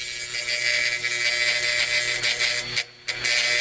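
A small round cutting blade held against sandpaper on a spinning hard-drive platter, a steady abrasive hiss of the edge being sharpened, over the steady hum of the running hard drive. The sound drops out briefly about three seconds in.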